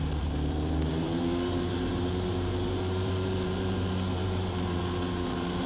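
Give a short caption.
Two-stroke snowmobile engine running at trail speed, heard from the sled itself.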